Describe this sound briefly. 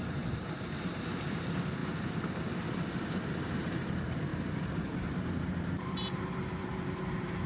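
Kubota DC93 combine harvester running steadily as it cuts and threshes rice: the diesel engine and threshing machinery make a loud, continuous drone.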